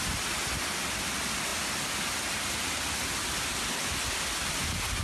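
Heavy rain pouring down in a severe thunderstorm: a steady, even hiss, with a few low thumps near the end.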